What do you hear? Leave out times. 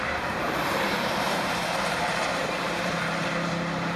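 Interstate highway traffic passing below: motorcycles, cars and trucks, with a steady rush of tyre noise and engine notes that shift in pitch as vehicles come and go.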